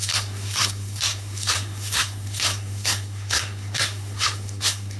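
Hand pepper mill grinding, with even crunchy strokes about twice a second over a steady low hum.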